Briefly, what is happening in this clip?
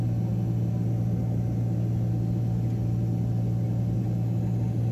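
Boeing 767-300ER cabin noise from a window seat beside the engine during the climb: the jet engine runs at a steady, loud drone with a strong low hum and a few steady tones over the rushing air.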